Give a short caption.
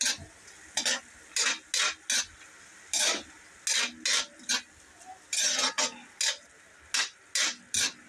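A metal spoon scrapes and stirs frying pork in a metal wok, over a faint steady sizzle.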